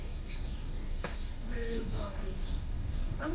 Via Leone Amici, Serra De Conti AN, Italia - vicolo cieco con gatto
Scendendo le scale di un vicolo cieco, passando sotto un porticato semi-chiuso che finisce in una piccola piazza dove ad aspettare c'è un gatto.
(Binaural: Dpa4060 into Shure FP24 into Sony PCM-D100)